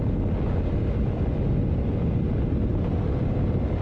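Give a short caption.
Yamaha MT-07's parallel-twin engine running at a steady cruise, mixed with wind rushing over the camera microphone. The engine note stays nearly even, with no gear changes or revving.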